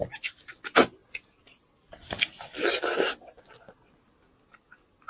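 Close-miked eating sounds from chewing braised beef trotter tendon: soft sticky smacks and clicks of the mouth. There is a sharp click about half a second in, a longer noisy stretch around two and a half seconds in, and a few small clicks near the end.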